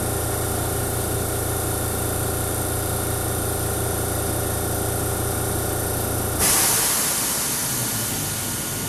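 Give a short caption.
A stationary Keihan 3000 series electric train gives a steady low hum.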